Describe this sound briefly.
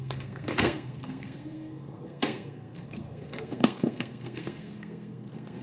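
Corrugated cardboard shipping box being pulled open by hand: flaps rustling and scraping, with a few sharp crackles and knocks.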